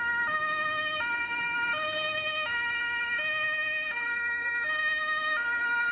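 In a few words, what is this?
ambulance siren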